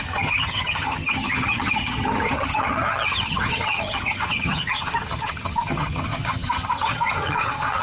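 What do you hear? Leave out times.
A flock of month-old chickens clucking and peeping continuously, many short high calls overlapping, while they peck at feed on a wooden board.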